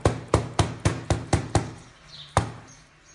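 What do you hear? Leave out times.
Wooden-handled meat tenderizer mallet with a studded metal head pounding on kitchen paper over fresh flowers on a table.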